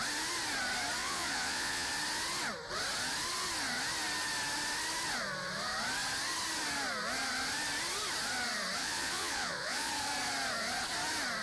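GEPRC CineLog35 cinewhoop's brushless motors and ducted propellers whining, the pitch swooping up and down constantly as the throttle is worked in fast flight. The sound drops out briefly near the start and about two and a half seconds in, as the throttle is chopped.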